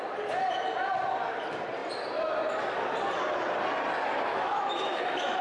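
Live basketball game in a gym: sneakers squeak on the hardwood court and a ball bounces, over crowd voices echoing in the hall.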